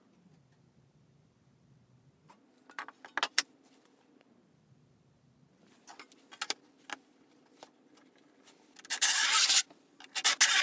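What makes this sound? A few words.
file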